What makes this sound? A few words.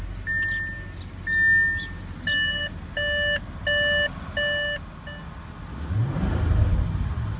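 car engine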